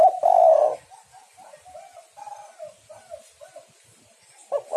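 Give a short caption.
Spotted dove cooing.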